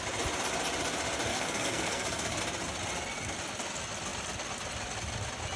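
Roller coaster train rattling along its track, a steady rapid mechanical clatter.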